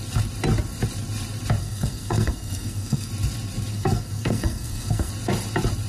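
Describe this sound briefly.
Fried rice with chicken sausage sizzling in a non-stick wok while a wooden spatula stirs and scrapes it, with a steady frying hiss and frequent irregular knocks of the spatula against the pan.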